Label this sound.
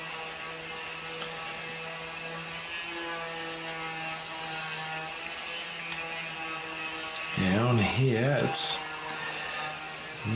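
motor hum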